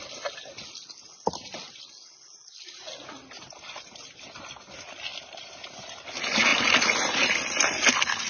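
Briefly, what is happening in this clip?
Water trickling and running.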